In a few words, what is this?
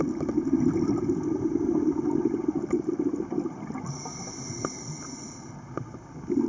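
scuba regulator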